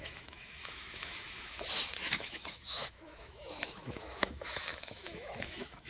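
Pug breathing noisily through its flat nose as it sniffs under a shelf for a dropped treat, with two short hissing sniffs about two and three seconds in and light scuffing clicks.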